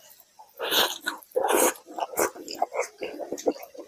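Close-miked wet chewing of a mouthful of spicy egg chicken curry and Mughlai paratha. There are two louder, noisier mouth sounds, about a second in and just before two seconds. After them come many short, sharp wet clicks of chewing.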